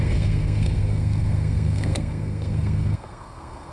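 A single sharp snip about halfway through as hand pruners cut across the top of a young pawpaw rootstock stem. A steady low hum runs underneath and cuts off near the end.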